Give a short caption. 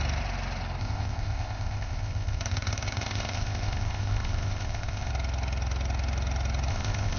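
Farmall Super M tractor's four-cylinder engine running steadily.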